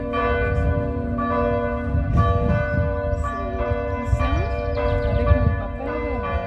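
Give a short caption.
Several large swinging church bells, cast by Causard of Tellin, ringing together in a partial peal. Their strikes overlap continuously over a steady low humming tone.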